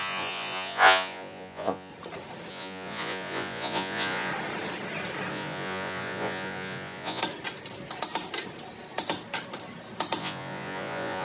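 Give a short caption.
Hydraulic two-post car lift lowering a car.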